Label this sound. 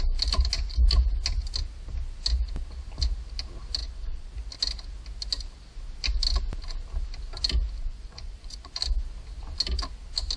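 hand tools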